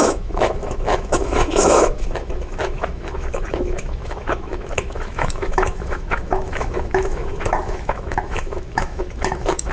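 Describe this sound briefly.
Close-miked eating of spicy chewy bibim noodles: steady chewing and biting with many small wet mouth clicks, broken by a few louder slurps of noodles.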